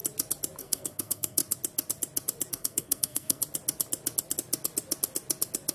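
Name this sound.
relay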